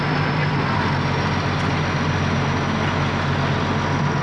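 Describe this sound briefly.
Komatsu bulldozer's diesel engine running steadily as the dozer crawls up onto the ramp of a self-loader truck.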